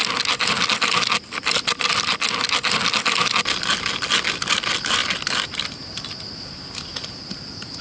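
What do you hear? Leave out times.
Geared hand drill cranked by hand, its bit boring into a wooden log.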